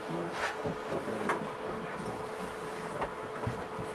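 Room tone: a faint, steady hum with low, indistinct murmuring and a few soft clicks.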